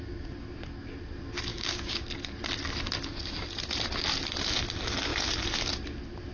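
Plastic wrapping crinkling as it is handled while unboxing a DVD. A run of quick crackles and rustles starts about one and a half seconds in and stops about a second before the end.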